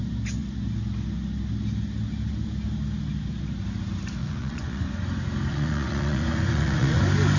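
A motor vehicle's engine running steadily, growing louder over the last few seconds as it comes closer.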